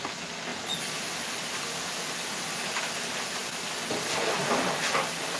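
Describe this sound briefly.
Mustard fried ribs frying in hot oil in a stockpot.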